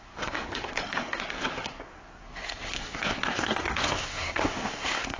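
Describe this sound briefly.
Gift tissue paper crinkling and rustling as a present is unwrapped.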